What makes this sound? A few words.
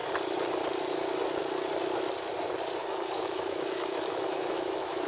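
quad bike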